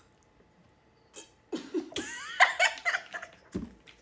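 Two people laughing in short bursts, starting about one and a half seconds in: a woman breaking up in high-pitched laughter, with a man laughing along.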